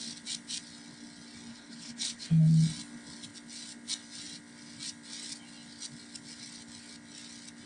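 Steady low electrical hum, with soft breaths from a woman doing glute bridges on a mat. About two and a half seconds in there is one short voiced sound, like a half-spoken rep count or a grunt.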